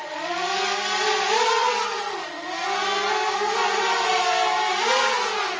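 DJI Mavic Air quadcopter flying on its stock DJI propellers: a steady motor-and-propeller whine of several tones that rises and falls together in pitch as the motors speed up and slow down, dipping briefly three times.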